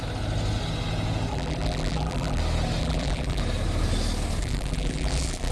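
Steady, low rumble of a heavy vehicle engine idling.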